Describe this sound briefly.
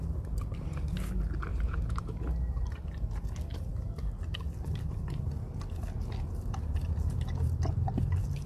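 Dobermann chewing and crunching a piece of frozen watermelon, with irregular short crunches and clicks of teeth on ice, over a low rumble.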